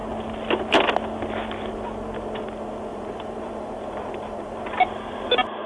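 Engine and road noise inside a moving police cruiser, with a steady hum and a few sharp clicks about half a second in and again near the end. The sound cuts off suddenly about five and a half seconds in.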